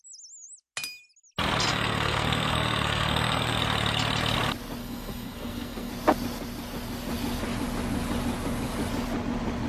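A small engine running steadily, the sound of a miniature concrete mixer at work. It starts abruptly about one and a half seconds in, changes tone about four and a half seconds in, and breaks off briefly about nine and a half seconds in before running on rougher. Birds chirp briefly at the start.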